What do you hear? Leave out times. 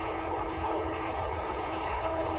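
Air horn of an approaching CSX freight locomotive, sounding for a grade crossing.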